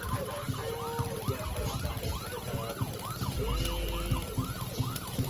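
Emergency-vehicle siren on a passing village standby van, a fast rising-and-falling yelp repeating about two to three times a second, with low engine rumble underneath; the siren stops near the end.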